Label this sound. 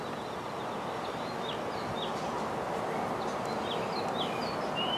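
bird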